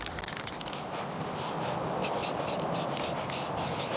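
Aerosol spray can spraying satin clear coat in a steady hiss, with a rapid crackle of small clicks over it from about halfway through.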